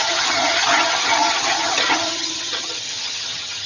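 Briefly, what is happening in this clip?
Hot cooking oil sizzling with a steady hiss in a metal degchi as sugar is poured in and stirred with a slotted metal skimmer.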